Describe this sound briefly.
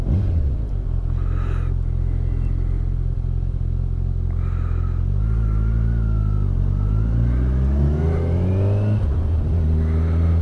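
Kawasaki Ninja 1000SX's inline-four engine heard from the rider's position.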